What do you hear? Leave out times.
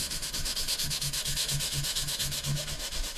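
240-grit sandpaper rubbed by hand along the steel spine of a knife clamped in a vise, in quick even back-and-forth strokes.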